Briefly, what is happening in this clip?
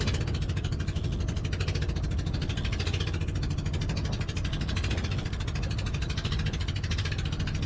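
Small fishing boat's engine running steadily at a constant speed, a dense, even chugging with no change in pace.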